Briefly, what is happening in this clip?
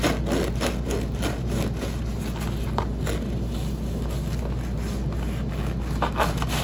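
Serrated bread knife sawing back and forth through a freshly baked crusty French loaf, a steady run of crunchy, crackling rasps as the hard crust breaks under the teeth: the crusty sound of a crisp, well-baked crust.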